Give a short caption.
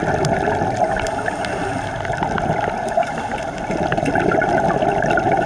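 A scuba diver breathing underwater through a regulator, heard through the camera housing.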